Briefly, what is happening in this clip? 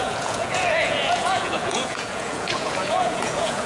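Baseball players shouting calls during an infield fielding drill.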